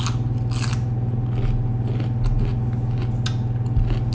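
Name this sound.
chewing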